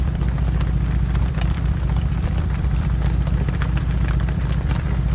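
Steady low hum of an idling motor, with a few faint scattered clicks over it.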